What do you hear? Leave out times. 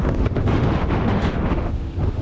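Wind buffeting the microphone over rushing, breaking sea water beside a fishing boat in rough sea, with the boat's low rumble underneath. A low steady hum comes and goes at times.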